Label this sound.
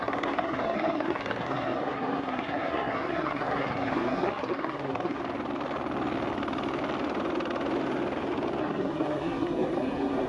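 helicopter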